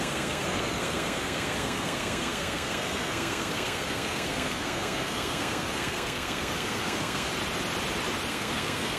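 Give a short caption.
Elk Falls, a large waterfall, rushing steadily and loudly: an even, unbroken noise of heavy falling water with no change in strength.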